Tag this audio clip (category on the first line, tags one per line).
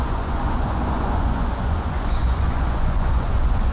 Soundscapes > Nature
sound-installation
nature
artistic-intervention
alice-holt-forest
soundscape
data-to-sound
raspberry-pi
field-recording
phenological-recording
weather-data
Dendrophone
natural-soundscape
modified-soundscape